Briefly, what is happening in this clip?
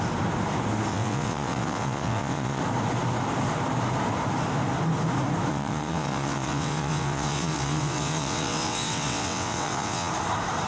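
Tyne and Wear Metro train running along the line, heard from inside the car: a steady rumble of wheels on rail and running gear, with a faint steady whine.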